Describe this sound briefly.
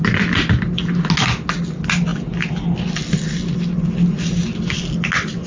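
Diamond painting pen picking up resin drills and pressing them onto the canvas.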